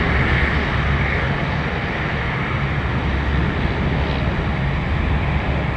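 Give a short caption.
Jet noise from a Cessna Citation CJ3's twin Williams FJ44 turbofans as it rolls out on the runway after landing: a steady rush that slowly fades as the jet moves away.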